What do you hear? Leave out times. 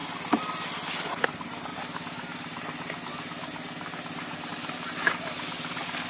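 Insects chirring in one steady high-pitched drone at dusk, over a low steady engine hum, with scattered faint clicks and short chirps.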